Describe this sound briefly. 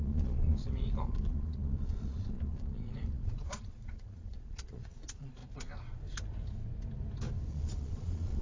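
Inside the cabin of a Honda Odyssey minivan on the move.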